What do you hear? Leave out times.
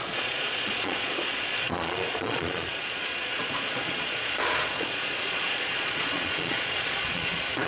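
Steady hiss of water with frequent sharp plastic clicks and knocks as net cups are handled at the plastic grow ports of an aeroponic tower.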